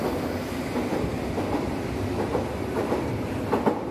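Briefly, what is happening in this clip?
Berlin U-Bahn train pulling away from the platform, its electric traction motors whining in several tones that rise in pitch as it accelerates, with the wheels clattering over the rails.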